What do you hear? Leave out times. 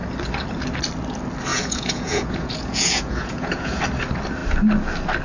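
A person eating braised kimchi with beef rib, chewing with scattered clicks of chopsticks and a spoon against the bowl.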